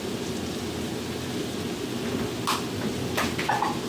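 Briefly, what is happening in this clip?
Melted butter and spices sizzling gently in a stainless steel frying pan.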